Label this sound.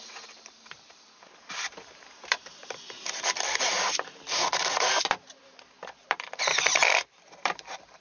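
cordless drill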